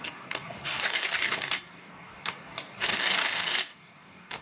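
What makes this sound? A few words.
impact wrench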